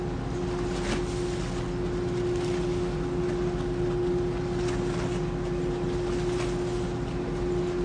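Ro-ro ferry Jan Śniadecki's diesel engines and machinery running, a steady hum with one strong steady tone over a low rumble.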